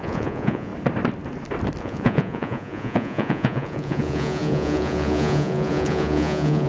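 Fireworks banging and crackling in quick irregular reports for about four seconds, then the QE2's deep ship's whistle sounds a long steady blast that starts about three and a half seconds in and holds, louder than the fireworks.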